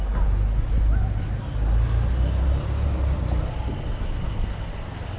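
Street traffic: a steady low rumble of passing road vehicles, with faint voices in the background.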